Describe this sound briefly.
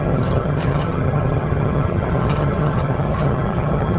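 Inside the passenger cabin of a 1998 Scania K124EB coach under way: its rear-mounted turbocharged 12-litre six-cylinder DSC 12 diesel runs steadily, an engine the uploader calls rather bad sounding. Scattered clicks and knocks come from the cabin, the loudest one late on.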